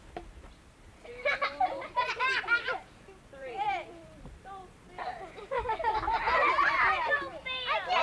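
High-pitched voices of a group of young children calling out and chattering, several at once, growing loudest near the end.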